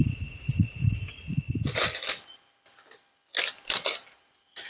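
Night insects trilling steadily over a low irregular rumble, then, after about two seconds, several loud crunching rustles in dry leaf litter with a sharp knock about four seconds in.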